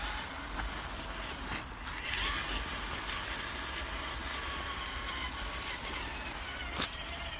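Radio-controlled TRX-4 crawler's electric motor and gears whining faintly as it drives over sandy ground, the pitch sliding with the throttle, over a steady outdoor hiss. One sharp click about six and a half seconds in.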